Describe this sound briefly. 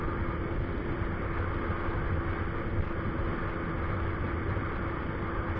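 Heavy wind rush over the microphone of a motorcycle-mounted camera at about 130 km/h, over a KTM RC200's single-cylinder engine running at high, steady revs.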